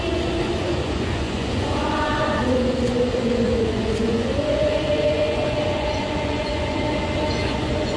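Massed voices of a thousand-strong hát then chorus singing long held notes that slide slowly in pitch, over a steady low rumble.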